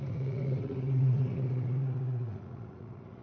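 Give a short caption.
Sundown Audio subwoofers in a fourth-order bandpass box playing a deep, steady bass note, heard from inside the vehicle.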